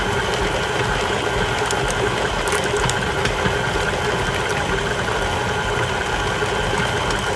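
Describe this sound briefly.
A KitchenAid Ultra Power stand mixer switched on and running steadily, its flat paddle beater churning a creamy sugar paste in a stainless steel bowl, with a few light clicks. This is the creaming stage of sugar cookie dough, just before the eggs go in.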